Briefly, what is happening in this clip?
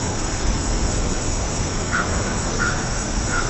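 Steady, high-pitched insect chorus pulsing rapidly and evenly, typical of crickets.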